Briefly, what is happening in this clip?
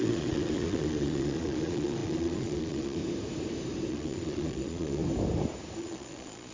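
Jet aircraft on an airport ramp: a steady engine drone with a held tone and a rushing roar.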